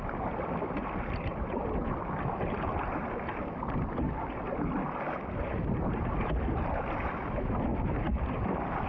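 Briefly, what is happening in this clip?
Surfski being paddled through choppy sea: water rushing and slapping against the hull and paddle blades splashing in, with scattered sharp knocks and splashes, under wind noise on the microphone.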